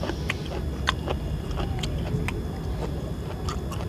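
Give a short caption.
A person eating rice by hand off a steel plate: fingers mixing rice with a stalky ash gourd leaf-and-stem curry, soft chewing, and scattered sharp clicks.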